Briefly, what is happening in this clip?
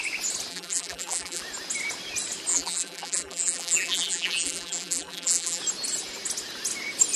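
Coppery-headed emerald hummingbird calling: a fast, continuous stream of thin, very high ticks and chips, mixed with short lower chirps.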